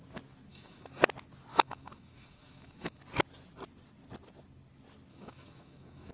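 Plastic DVD cases being handled on a blanket, giving a few sharp clicks and taps, the loudest in the first half, with quiet rustling between them.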